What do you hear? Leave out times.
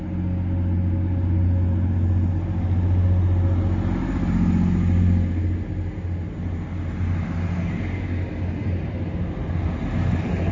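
Class 185 diesel multiple unit's engines running at a station platform.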